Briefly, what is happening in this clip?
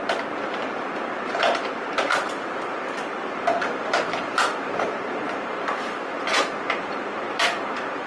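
Plastic clicks and clacks of a cassette tape being handled out of its case and loaded into a boombox's cassette deck, about a dozen sharp clicks spread irregularly.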